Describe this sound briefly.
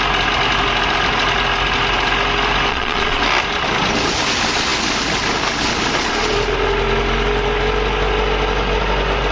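40 hp Mercury two-stroke outboard motor running steadily at idle just after starting, its lower unit in a barrel of water, the engine note shifting slightly a few times.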